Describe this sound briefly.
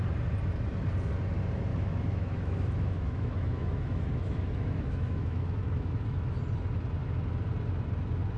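Small utility vehicle's engine running at a steady speed while driving over concrete, a constant low drone.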